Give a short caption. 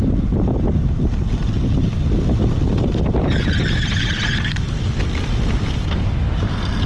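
Wind buffeting the microphone of a camera mounted on a moving bicycle, a steady low rumble mixed with tyre noise on asphalt.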